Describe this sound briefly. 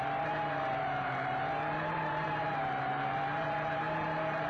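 Quadcopter's electric motors and propellers whining steadily, heard close up through its onboard camera. The pitch of the rotors wavers slightly as the drone holds and adjusts its flight.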